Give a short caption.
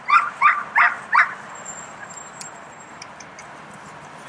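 A dog barking in quick short barks.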